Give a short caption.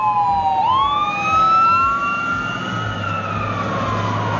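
Ambulance siren wailing over road noise, two rising-and-falling wail tones slightly out of step, going through about two full cycles.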